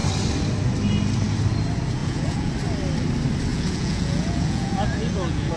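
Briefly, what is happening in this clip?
Steady, loud din of street traffic and vehicle engines.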